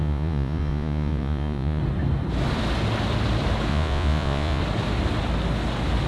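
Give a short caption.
Outdoor ambience: a steady low rumble like distant engines across open water.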